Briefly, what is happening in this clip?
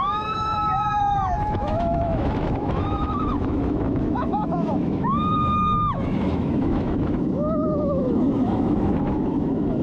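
B&M Dive Coaster train dropping and running through its course, with a loud, steady rush of wind on the microphone and the train's rumble on the track.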